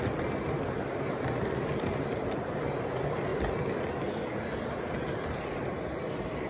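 O scale Lionel model coal train rolling past on three-rail track: a steady rumble of hopper-car wheels, with a model diesel locomotive going by midway.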